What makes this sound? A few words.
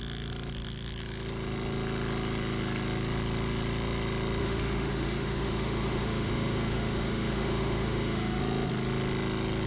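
outboard motor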